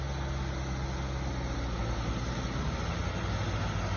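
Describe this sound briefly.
Caterpillar hydraulic excavator's diesel engine running hard under load, pouring black smoke.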